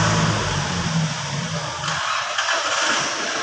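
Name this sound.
engine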